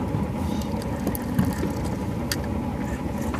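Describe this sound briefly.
Boat engine running steadily with a low rumble, with a few scattered light clicks over it.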